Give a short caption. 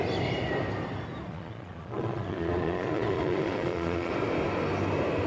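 Birds giving a few short chirps and whistles over a steady hum of city traffic.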